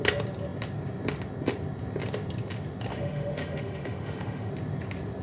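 Raw long-grain basmati rice being chewed close to the microphone: irregular sharp crunching clicks as the dry grains crack between the teeth, about two a second.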